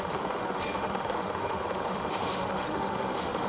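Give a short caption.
Railway level crossing's classic electric warning bell ringing continuously in a fast, even rattle, while a slow shunting move of empty open freight wagons rolls over the crossing.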